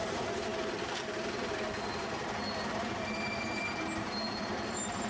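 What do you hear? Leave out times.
City-centre street traffic, with single-deck buses driving past.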